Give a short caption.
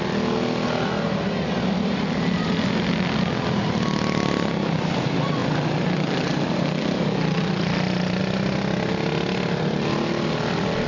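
Quarter-midget race cars' small single-cylinder engines running at speed on a dirt oval, a steady engine drone with the pitch sweeping up and down a couple of times as they lap.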